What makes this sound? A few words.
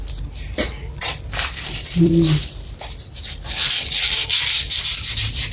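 fan motor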